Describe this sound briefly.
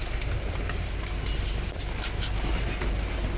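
Steady low rumble inside a passenger van, with scattered light clicks and taps of handling close by.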